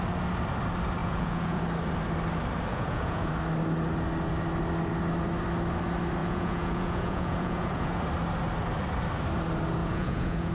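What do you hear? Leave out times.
Kawasaki H2 motorcycle engine running at a steady road cruise under heavy wind noise on the microphone.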